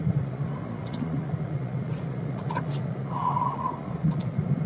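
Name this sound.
computer mouse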